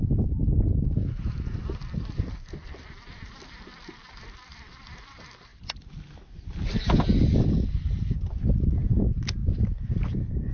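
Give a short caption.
Wind rumbling on the microphone in gusts while fishing gear is handled in a small boat.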